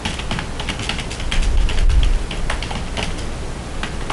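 Typing on a computer keyboard: a quick, irregular run of faint keystroke clicks.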